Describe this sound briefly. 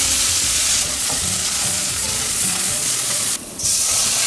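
Diced radish kimchi frying in hot oil in a nonstick pan, a steady loud sizzle as it is stirred with a wooden spoon. A few clicks of the pieces and spoon against the pan come first.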